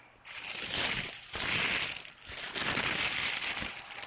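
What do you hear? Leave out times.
Plastic bag crinkling and rustling in irregular bursts as it is handled and pulled open around a microwaved magazine.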